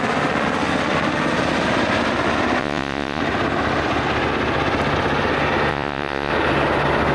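Sikorsky Black Hawk helicopter flying overhead and away, its rotors beating fast and evenly over the engine hum.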